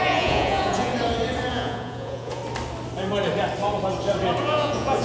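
Voices of people shouting and talking in an echoing hall, over a faint steady low hum.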